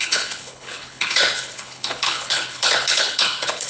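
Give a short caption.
Irregular metallic clinks and rattles of a 5 mm hex key and steel bolts as the timing belt cover bolts are undone on a Ducati Monster 696 engine.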